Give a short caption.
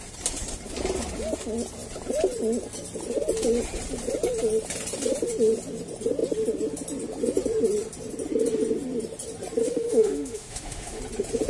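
Domestic pigeons cooing, a male's courtship coo repeated over and over in low pulsing phrases with a few short pauses.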